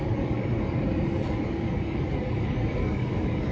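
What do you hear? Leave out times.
Inside a Bombardier Movia C951 metro car while it runs between stations: a steady, loud rumble of wheels and car body, with a faint whine from the traction motors that slowly drifts in pitch.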